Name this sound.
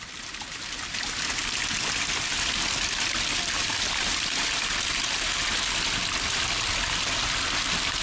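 water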